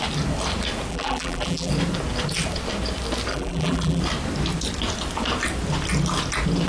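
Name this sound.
chewing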